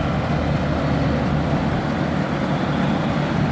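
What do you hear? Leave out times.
Kubota DC-95 GM combine harvester running steadily with its diesel engine and machinery going.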